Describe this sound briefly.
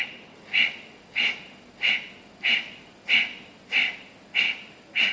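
Kapalbhati pranayama breathing.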